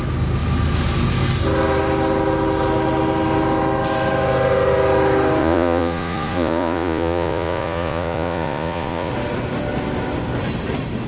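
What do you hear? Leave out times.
Freight train's diesel locomotive horn sounding two long blasts.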